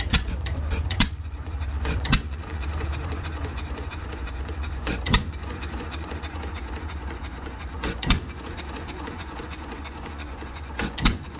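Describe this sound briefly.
Antique single-cylinder hit-and-miss stationary gas engine idling.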